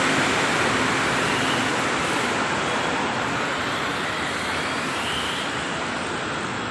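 Steady urban traffic noise, an even wash of road sound that gets slightly quieter. A faint rising whine comes through about two and a half seconds in, and the sound drops out for a moment right at the end.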